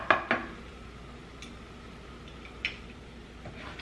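Wooden spoon knocking against a metal frying pan: five quick knocks in about a second, then a single knock about two and a half seconds in.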